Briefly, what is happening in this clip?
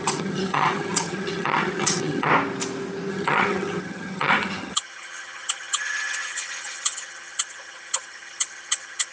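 Kitchen food preparation.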